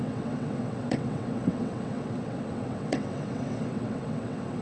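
Two sharp computer mouse clicks about two seconds apart, with a faint softer tick between them, over near-silent room tone.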